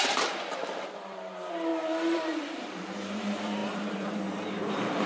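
Lamborghini Aventador's V12 through a Novitec exhaust: the tail of a burst of revs with sharp exhaust crackles at the start, then the engine pulling away at low speed, its pitch rising and dipping once about one and a half seconds in before settling into a steady low drone.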